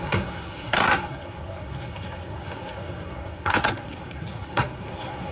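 Keys jangling briefly about half a second in, with a few sharp metallic clicks before it and a cluster of clicks later, as of a key working a lock.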